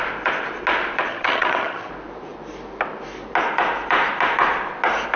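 Chalk writing on a chalkboard: a run of sharp taps and short scratchy strokes, a pause of over a second around the middle, then a second run of strokes.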